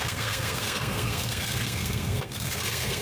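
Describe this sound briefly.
Dry sand-cement chunks crushed and crumbling in bare hands, the grit and powder sifting down onto a gritty concrete floor: a dense, continuous crackle of many small grains. A low steady hum runs underneath.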